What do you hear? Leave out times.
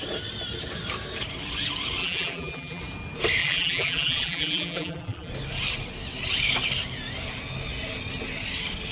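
1/24-scale RC rock crawlers' small electric motors and geared drivetrains whining, the high-pitched whine starting, stopping and changing pitch with the throttle, with clicks and knocks of the trucks' wheels and chassis on rock.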